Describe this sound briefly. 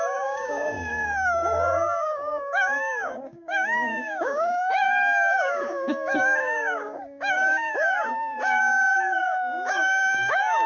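Springador (springer spaniel × Labrador) puppies howling.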